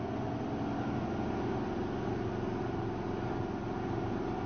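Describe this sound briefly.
Electrolux LFE10 front-load washing machine in its final spin, drum turning at speed.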